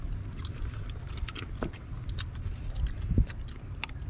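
People eating with their hands from trays of rice and grilled fish: scattered small clicks and taps over a steady low rumble.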